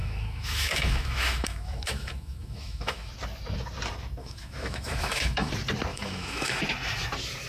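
Sharp clicks and knocks of hard plastic as a vehicle's instrument cluster is worked loose from the dashboard and its speedometer cable and wiring are unplugged, the loudest click about a second in.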